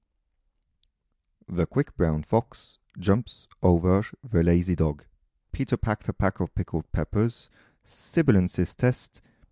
Speech > Solo speech
SM57 (A2WS cover) testing
Testing and some thoughts about the Shure SM57 and windcover as a speech microphone. Recorded with a SM57 and A2WS windcover, using a Tascam FR-AV2. Recorded indoors, in my bedroom which has way more reverb than id like... Date : 2025 05 26 I'm a mid 20s male if that's of any relevance. There's a few 1000hz tone to seperate some recordings. The middle one doesn't have the wind-cover.
talk, Mic-test, talking, hardware-testing, male, A2WS-Windcover